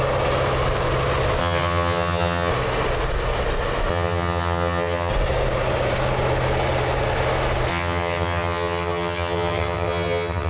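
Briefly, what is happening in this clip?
Tatra six-wheel-drive trial truck's engine running hard in deep mud while its engine compartment is on fire and pouring smoke.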